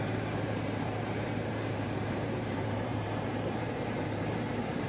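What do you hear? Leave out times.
Light single-engine propeller aircraft's engine and propeller droning steadily, heard inside the cockpit on the landing approach.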